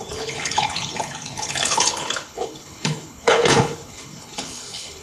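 Freshly squeezed orange juice pouring from a plastic juicer's container into a drinking glass, a soft trickle and splash. A little after three seconds in come two short knocks, the loudest sounds.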